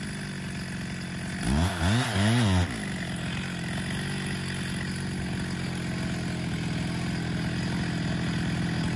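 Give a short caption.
Stihl MS 361 single-cylinder two-stroke chainsaw sawing through pine windfall, its engine revving up and dropping back in repeated bursts.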